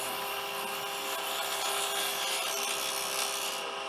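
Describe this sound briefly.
Wood lathe running while a negative-rake scraper cuts the outside of a spinning Itín wood bowl blank.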